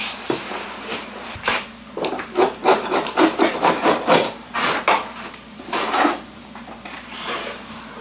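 A metal hand scraper (a painter's multi-tool) scraping along the edge of a window opening in a quick run of short strokes, several a second, easing off after about six seconds.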